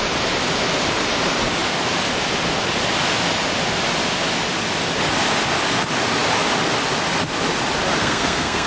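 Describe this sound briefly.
Hurricane-force wind and driving rain, a loud, steady rush of noise with wind buffeting the microphone.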